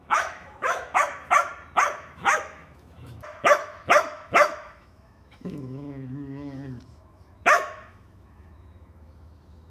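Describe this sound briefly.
A dog barking: sharp barks, some single and some in quick runs of three to six, about a dozen in all.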